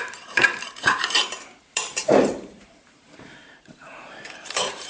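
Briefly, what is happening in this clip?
A metal knife scraping around the inside of a bonsai pot to cut a mulberry's root ball free where the roots cling to the pot wall. It comes as a run of quick scraping strokes, a pause.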